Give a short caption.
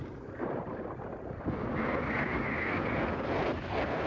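Wind rushing over the microphone of a rider on an Inmotion V11 electric unicycle.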